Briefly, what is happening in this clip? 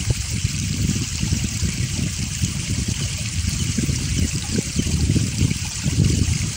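Outdoor riverside ambience.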